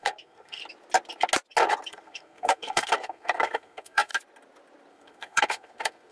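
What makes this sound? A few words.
wood pieces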